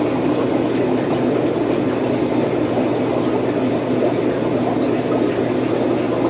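Steady bubbling of aquarium aeration, air streaming up from a tube in the tank, over a low steady hum.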